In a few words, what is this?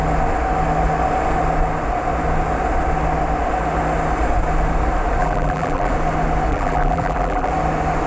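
wind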